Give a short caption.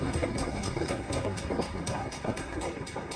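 Slow excursion train of open-air passenger cars rolling past over rough, jointed track, with a steady rumble and clatter from the wheels.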